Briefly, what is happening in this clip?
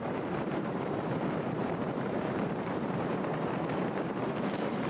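Steady rush of wind buffeting the microphone, mixed with tyre and road noise from a vehicle driving at speed on track asphalt; no distinct engine note stands out.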